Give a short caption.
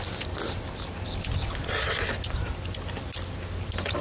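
Close-up eating sounds: chewing and crunching of raw vegetables and boiled chicken, with scattered sharp snaps and clicks as stems are broken and food is handled on metal trays.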